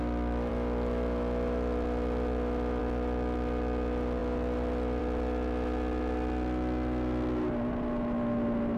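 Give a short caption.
KTM 200 Duke's single-cylinder engine through an SC-Project SC1-R exhaust, running under steady throttle while riding.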